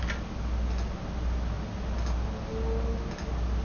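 A few quiet computer mouse clicks, spaced out, over a faint low hum.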